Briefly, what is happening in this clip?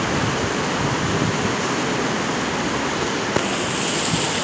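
Heavy rain pouring down steadily, with wind gusting against the microphone.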